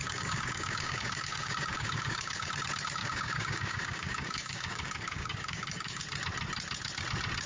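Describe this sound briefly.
Small boat engine running steadily with a fast, even chugging beat as the boat motors along a narrow canal.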